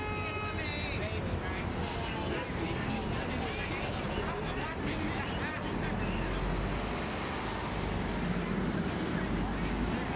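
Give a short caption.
Busy city street traffic with crowd chatter.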